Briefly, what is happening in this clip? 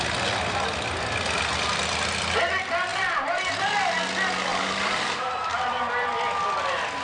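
Demolition derby cars' engines running under the overlapping chatter of a crowd.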